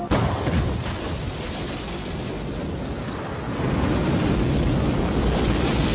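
Rocket engines igniting on the launch pad: a sudden loud, continuous rumble starts a moment in and grows louder about four seconds in.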